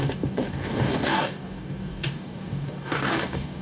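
Plastic parts of a Parkside fish-van kit clicking and tapping as they are handled and fitted together on a cutting mat. There are a few scattered clicks: the loudest about a second in, another just after three seconds. The sound cuts off suddenly at the very end.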